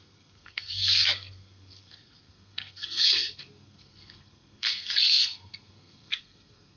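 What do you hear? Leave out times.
Fire roll.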